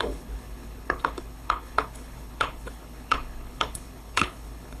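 Bubbles of a silicone pop-it fidget toy being pressed through one at a time, each giving a sharp little pop: about a dozen unevenly spaced pops, roughly two a second.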